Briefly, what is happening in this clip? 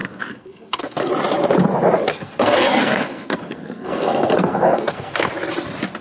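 Skateboard wheels rolling on concrete, with the sharp clacks of the board being popped and landed several times.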